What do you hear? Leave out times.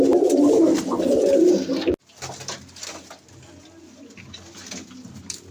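Many domestic pigeons cooing, their coos overlapping.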